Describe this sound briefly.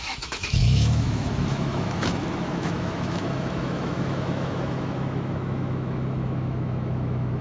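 Pickup truck engine started: a few clicks, a short burst of cranking.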